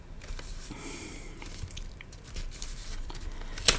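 Folded cardstock rustling and sliding as it is handled and lined up, with a sharp tap near the end.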